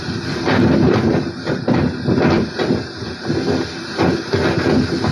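Hurricane storm surf and wind: a loud rushing noise that swells in uneven surges as waves break, played through a TV speaker and picked up by a phone.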